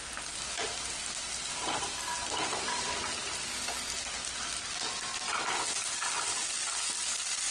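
Chopped vegetables (beans, carrot, green peas, potato) sliding off a plate into hot oil in a pressure cooker pan and sizzling, with a few knocks of the spatula against the plate and pan. The sizzle grows louder from about five and a half seconds in as more vegetables go into the oil.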